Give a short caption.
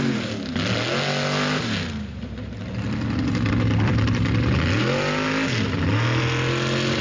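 Lifted mud truck on oversized tyres, its engine revved hard again and again as it churns through mud.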